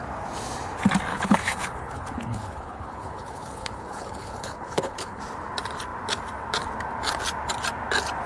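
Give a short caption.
A mason's trowel scraping and tapping mortar into the joints around a chimney's bricks, in a run of short scrapes and clicks. Under it runs a steady rush of background noise.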